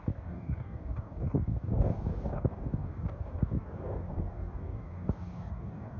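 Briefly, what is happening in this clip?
Wind buffeting the phone microphone in uneven gusts, over the rumble of traffic on a road bridge.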